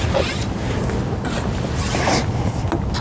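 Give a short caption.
A carbon fishing pole being shipped out over the water, its sections sliding and rubbing through the hands with soft swishes, and a couple of sharp clicks.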